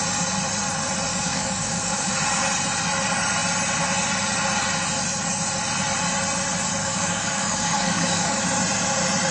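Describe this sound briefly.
Oxy-acetylene torch hissing steadily as it heats a horseshoe for Drill Tec traction, over a steady motor drone of constant pitch.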